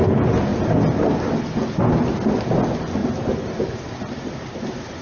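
Thunderstorm: thunderclaps just after the start, about half a second in and about one and a half seconds in, each rolling off over steady rain, the storm slowly fading toward the end.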